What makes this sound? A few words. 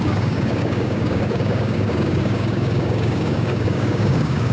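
go-kart engine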